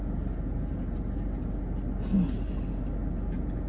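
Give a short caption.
Steady low rumble of a car's interior while stationary.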